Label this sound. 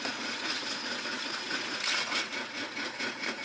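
rattling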